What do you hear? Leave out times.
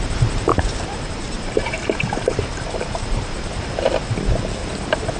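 Muffled underwater ambience heard through a submerged camera: a low rumble of water with scattered faint clicks and knocks, and a faint steady high tone.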